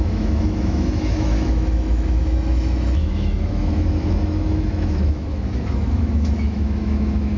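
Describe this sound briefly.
Scania N230UD double-decker bus under way, heard from the upper deck: a steady low rumble of its five-cylinder diesel engine and running gear. The engine note rises and falls several times as the bus pulls and changes speed.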